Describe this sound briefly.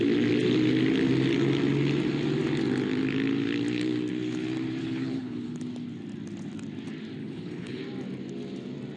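Several ice speedway racing motorcycles running together, their engines revving up and down in overlapping tones as they race through the corners.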